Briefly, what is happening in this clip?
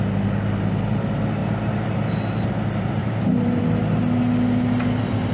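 Kubota SVL95-2 skid steer's four-cylinder turbo diesel engine running steadily.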